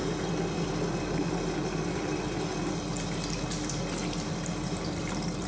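Water running steadily from a bathroom mixer tap into a ceramic sink basin, with small hands rubbing under the stream. Light splashes can be heard from about halfway through.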